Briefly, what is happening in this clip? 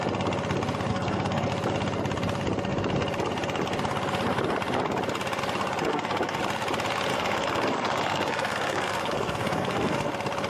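Long-tail boat engine running at speed with a fast, pounding beat and a steady hum.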